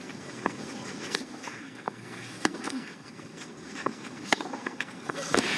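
Tennis rally on a clay court: sharp pops of the ball off the rackets about every one and a half seconds, with shoes scuffing on the clay over a low crowd murmur. The crowd noise swells near the end.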